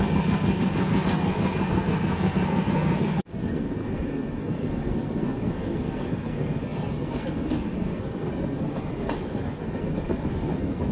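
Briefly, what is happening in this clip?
Passenger train running on the rails: a steady, loud rumble of wheels and carriages.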